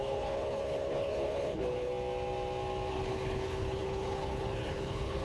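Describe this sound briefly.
V8 race car engine at racing speed, heard from inside the cockpit, its revs climbing and falling through the gears.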